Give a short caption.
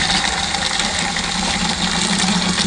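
Fresh milk pouring in a thick stream from an aluminium pail into an aluminium milk can, with a low hollow tone from the can that rises slightly.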